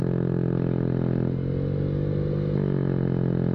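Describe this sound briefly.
Honda Beat scooter's single-cylinder engine running loud through a WRC 'mber' racing exhaust, held at steady throttle while riding.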